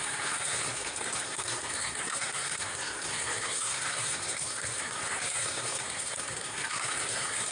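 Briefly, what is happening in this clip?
Steel marbles rolling and clicking in a steady stream through a plastic GraviTrax marble run, a continuous rattle dotted with frequent small knocks.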